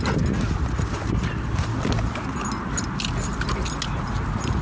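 A running dog's collar tags jingling, with light scattered clicks and one sharp knock about one and a half seconds in.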